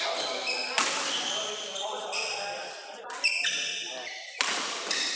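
Badminton rally: rackets smacking the shuttlecock about a second, three and a half and nearly four and a half seconds in, with shoes squeaking on the court floor. Voices run underneath.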